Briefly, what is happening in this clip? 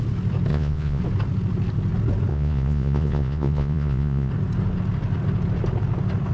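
Truck and flatbed trailer travelling on a road with the bench wagon in tow.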